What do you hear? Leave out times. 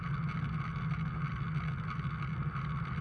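A motor vehicle's engine running at a steady speed, holding one even hum throughout, with wind rush across the microphone.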